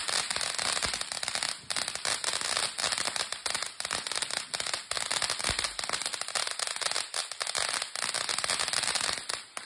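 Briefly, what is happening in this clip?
Ground fountain firework spraying, a steady hiss packed with dense, rapid crackling pops.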